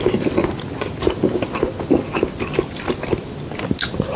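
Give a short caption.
Close-miked chewing and wet mouth clicks of a person eating roast chicken by hand.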